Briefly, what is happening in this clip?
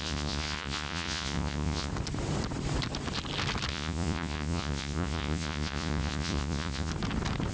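Wind buffeting the microphone from the bow of a moving open boat, a steady rush with irregular gusts, over the low rumble of the boat running across the water.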